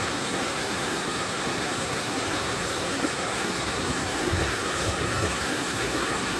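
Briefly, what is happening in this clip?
Small muddy stream flowing, a steady rushing water sound.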